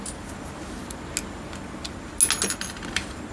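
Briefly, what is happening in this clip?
Small metal parts of an Abu Garcia Ambassadeur 5500C baitcasting reel clicking and clinking as the reel is taken apart and its parts are set into small metal cups. Scattered light clicks come first.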